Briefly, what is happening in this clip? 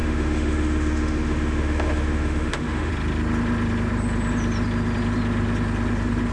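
Narrowboat engine idling steadily.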